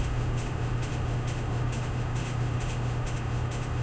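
Steady low background hum, with faint, irregular scratchy rustling scattered over it.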